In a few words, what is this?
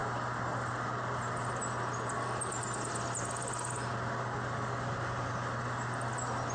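ambience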